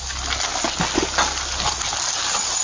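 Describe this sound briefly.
Scuffling and clothing rubbing against a body-worn camera's microphone during a struggle: a steady hiss.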